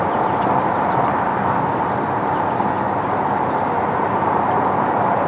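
Steady rushing outdoor background noise, even in level, with no distinct events.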